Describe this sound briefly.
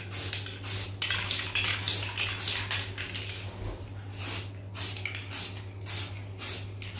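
Aerosol spray paint can spraying onto a glass panel in many short, rapidly repeated hissing bursts.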